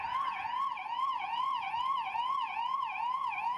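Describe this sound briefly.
Ambulance siren sounding continuously in a fast yelp.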